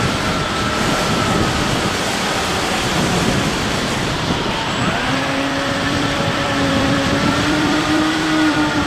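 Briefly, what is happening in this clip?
Bixler 3 RC plane's electric pusher motor and propeller whining, heard from the onboard camera over heavy wind rush.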